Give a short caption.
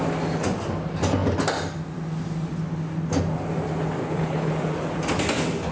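Inside the cab of an Alstom Citadis electric tram: a steady electric hum.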